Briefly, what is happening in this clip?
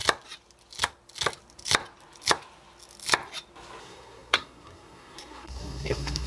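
Knife finely chopping a green onion on a wooden cutting board.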